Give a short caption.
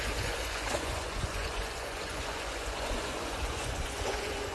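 Small waves lapping and washing against the rocks at the edge of a freshwater loch, a steady watery wash over a low rumble.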